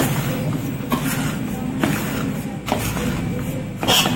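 A spoon stirring a dry mix of ground moong dal, chilli powder, mustard powder and salt in a bowl. It makes a steady gritty rustling, with a sharper scrape or knock of the spoon against the bowl about once a second.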